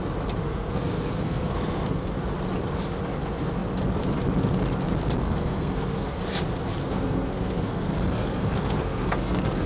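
Steady road and engine noise inside a moving car's cabin, with scattered light crinkles from a stiff PVC rain suit as the wearer shifts.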